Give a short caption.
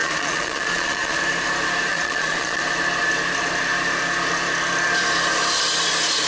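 Brick-cutting machine's belt-driven circular saw blade running steadily with a constant whine while it slices clay bricks into thin cladding strips.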